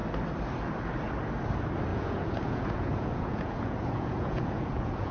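Steady low outdoor rumble, with faint footsteps ticking on a boardwalk deck.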